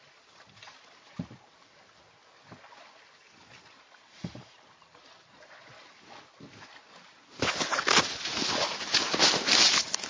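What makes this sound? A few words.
rowboat oars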